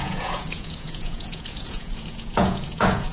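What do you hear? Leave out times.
A metal spoon knocking and scraping in a frying pan as meatballs and sauce are scooped out onto a plate, with about five sharp clinks.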